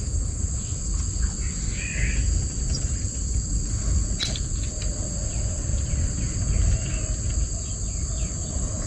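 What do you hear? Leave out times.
Steady insect chorus of two high, continuous tones over a low rumble.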